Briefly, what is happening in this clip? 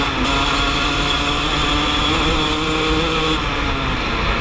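Two-stroke dirt bike engine pulling steadily under way, with wind rushing over the microphone.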